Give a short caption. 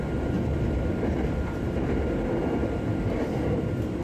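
Hankyu 7000 series electric train running between stations, heard from inside the car: a steady rumble of wheels on rail.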